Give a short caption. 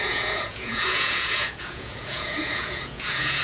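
Razor scraping through shaving cream and stubble on the neck in several short strokes.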